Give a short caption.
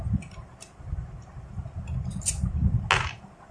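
Spinning reel being taken apart by hand: scattered light clicks and handling of small metal parts as the rotor nut is worked loose with a tool and the rotor is lifted off the shaft.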